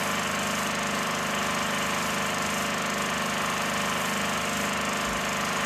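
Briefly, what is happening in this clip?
16mm film projector running with a steady mechanical whirr.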